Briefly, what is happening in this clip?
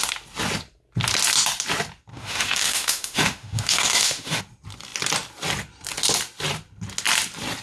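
Crunchy bead-studded slime being squeezed, stretched and folded by hand, giving off irregular crackling, crunching bursts.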